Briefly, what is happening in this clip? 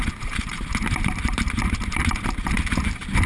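Mountain bike riding fast down a rough dirt singletrack: a steady rumble of tyres on the trail with frequent irregular knocks and rattles from the bike over bumps, and wind buffeting the action camera's microphone.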